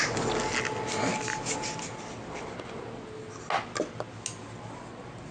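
Light clicks and knocks of small plastic paint jars and lids being handled as a pot of black fabric paint is fetched, opened and set down, with two sharper clicks about three and a half seconds in.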